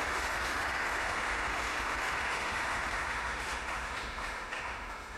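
Audience applauding, the clapping gradually fading away.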